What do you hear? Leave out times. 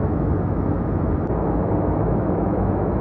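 Steady drone of ship's engine-room machinery: a low hum under an even rushing noise, unchanging throughout.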